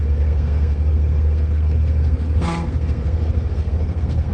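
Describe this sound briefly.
Bus engine running with a steady low drone heard from inside the cabin.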